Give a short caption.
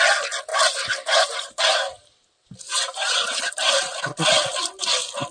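Goat being milked by hand into a metal bowl.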